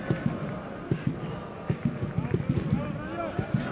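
Pitch-side sound of a football match: players shouting calls to each other over a run of short sharp thuds, typical of the ball being kicked and passed.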